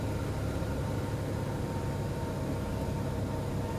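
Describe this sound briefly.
Cessna 182R's six-cylinder piston engine and propeller droning steadily, heard inside the cockpit.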